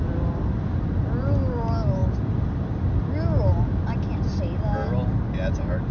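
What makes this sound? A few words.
car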